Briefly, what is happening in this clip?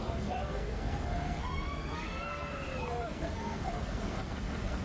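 Theme-park ride flash-flood effect: a heavy, steady rush of water pouring and splashing against an open-sided tram.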